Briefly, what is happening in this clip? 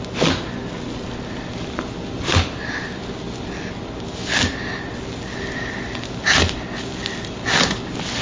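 Hands pressing and squeezing a huge mass of fluffy slime made from glue, shaving cream and activator.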